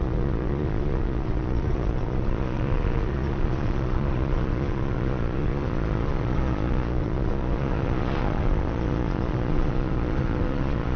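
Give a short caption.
Intercity bus running on the road, heard from inside the cabin: a steady engine note over road and tyre noise.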